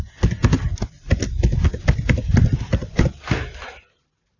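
Typing on a computer keyboard: a fast, irregular run of key clicks, one stronger click a little after three seconds in. It stops abruptly about four seconds in.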